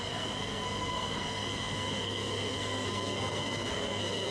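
Øresundståg electric multiple unit (DSB ET / X31K) starting to pull out of an underground platform. Its electric hum and whine hold steady in pitch and grow gradually louder as it moves off.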